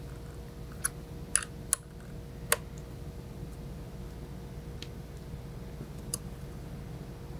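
Light, sharp clicks and taps of a small Allen key and metal camera hardware being handled while a breakout box is wiggled and tightened against the camera body, about half a dozen scattered irregularly over a low steady hum.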